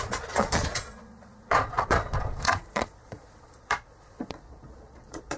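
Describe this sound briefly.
Handling noises from rummaging for test leads: scattered clicks and knocks of objects being picked up and set down.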